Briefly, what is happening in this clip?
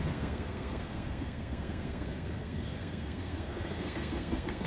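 Freight train of covered hopper cars rolling past close by: a steady loud rumble of steel wheels on the rails with clickety-clack over the rail joints.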